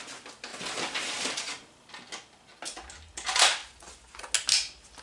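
Handling noise from an Ithaca Model 37 pump shotgun being turned over in the hands: rustling at first, then a few sharp metal clicks in the second half.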